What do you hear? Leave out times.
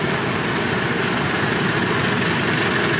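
Miniature railway train hauling passenger carriages, approaching and passing close by, its running sound growing steadily louder as it nears.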